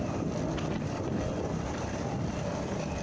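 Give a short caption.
Steady riding noise from a motorcycle moving through traffic at about 45 km/h: engine, road and wind rush.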